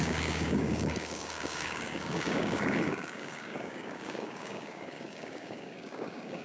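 Propeller aircraft engine running loud, then dropping away sharply about halfway through, leaving a quieter hiss.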